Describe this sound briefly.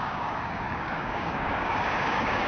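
Road traffic at an intersection.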